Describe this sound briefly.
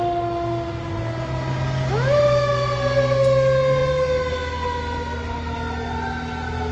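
Fire apparatus sirens wailing. Each siren rises quickly.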